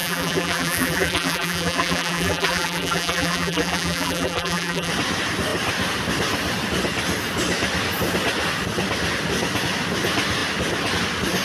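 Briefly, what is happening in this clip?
Loaded coal wagons of a long Indian Railways freight train rolling past, their wheels running steadily over the rails.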